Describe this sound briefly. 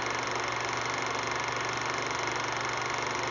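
A steady, unchanging mechanical whir with a constant hum and hiss.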